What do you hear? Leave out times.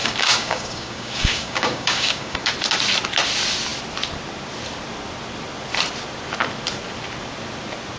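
A sheet of paper crinkling and rustling as a cat noses and paws at it on carpet.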